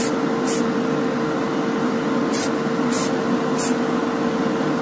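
Aerosol spray paint can giving five short squirts, each a brief hiss: two close together at the start and three more a little over halfway through. Underneath is the steady hum of the spray booth's fan.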